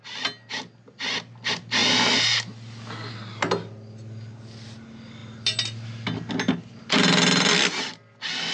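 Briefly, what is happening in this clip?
Cordless power tool spinning off the blade bolts under a push mower's deck, in several short bursts with small metallic clicks between them as the blades and bolts come loose.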